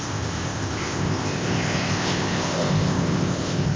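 A steady, low engine-like drone that rises a little in pitch and loudness about three seconds in.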